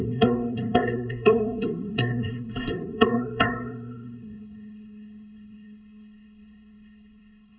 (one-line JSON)
{"title": "Riverside, Kirkby Stephen, UK - Metal thing sticking out of a rack", "date": "2018-04-29 14:57:00", "description": "A bent over steel bar with a curved piece on the end. Played with fingers and recorded with a Barcud Berry contact mic.", "latitude": "54.47", "longitude": "-2.34", "altitude": "171", "timezone": "Europe/London"}